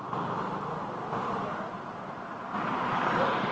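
Steady outdoor street background with traffic noise, heard through a live-broadcast field microphone. It comes in after a brief dropout and grows a little louder about two and a half seconds in.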